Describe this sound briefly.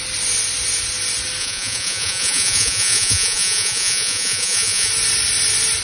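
High-speed dental handpiece running with a chamfer bur, cutting the axial wall of a typodont molar: a steady high hiss.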